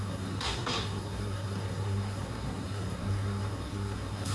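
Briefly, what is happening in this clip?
A spatula stirring and scraping thick tomato masala frying in a steel pot, with light taps against the pot, over a steady low hum.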